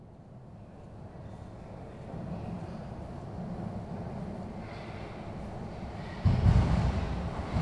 Klovska Metro Station, Kiev, Ukraine
At 107 meters, the deepest underground station in Europe is found in Kiev. However Klovska Station, featured here, is only about 80 meters deep.
Schoeps CCM4Lg & CCM8Lg M/S in modified Rode blimp directly into a Sound Devices 702 recorder.
Edited in Wave Editor on Mac OSx 10.5
13 September 2009